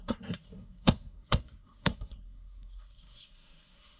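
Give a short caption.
Metal cooking pot, ladle and lid clanking: a run of sharp knocks as the ladle strikes the pot and the lid is handled and set on.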